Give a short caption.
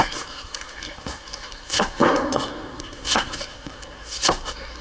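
A cleaver chopping on a thick wooden chopping board.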